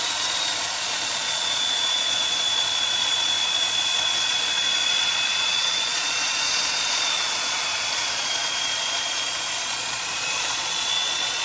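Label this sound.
chainsaw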